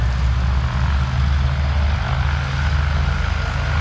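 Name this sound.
aircraft engine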